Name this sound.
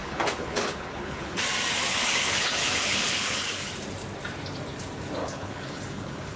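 sizzling sauce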